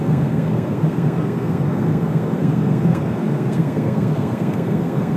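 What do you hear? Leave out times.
Jet airliner cabin noise at cruising altitude: a steady, even rush of engine and airflow noise, heaviest in the low range.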